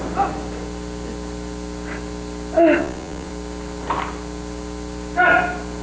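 A steady electrical mains hum, with a few brief sharp sounds over it, the loudest about three and five and a half seconds in.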